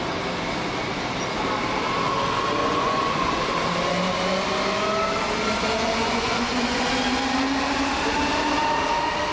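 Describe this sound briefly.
A DB S-Bahn electric multiple unit pulling away and accelerating, its traction motors giving a whine in several tones that rise steadily in pitch over rumbling wheel-on-rail noise.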